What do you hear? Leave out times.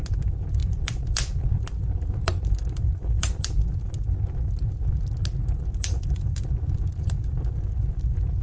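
Wood fire burning in a fireplace: sharp, irregular crackles and pops over a steady low rumble.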